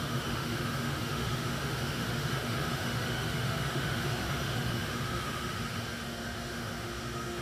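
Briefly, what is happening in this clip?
Forced-air, pressure-fed burner firing a tilting hearth furnace.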